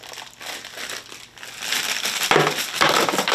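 A plastic snack bag being crinkled and pulled open: soft crackling at first, then three loud tearing crinkles in quick succession in the second half.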